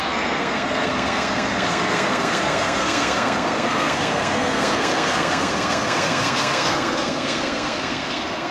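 Jet engines of an Airbus A320-family airliner on final approach and landing: a loud, steady rush of engine noise with a faint high whine, easing off slightly over the last couple of seconds as it comes down onto the runway.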